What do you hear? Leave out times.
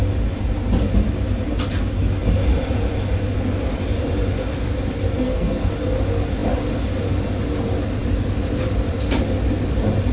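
Stadler GTW 2/6 diesel multiple unit running along the line, heard from the cab.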